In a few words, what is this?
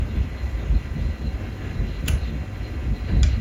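screwdriver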